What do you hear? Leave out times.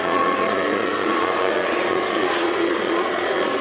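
A steady machine drone, like a motor running continuously.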